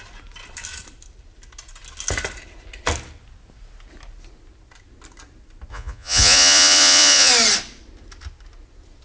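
Cordless drill driving a screw down onto a washer to clamp copper antenna wire to a wooden board: one burst of about a second and a half, the motor's whine rising as it spins up and falling as it stops. A couple of faint knocks come before it.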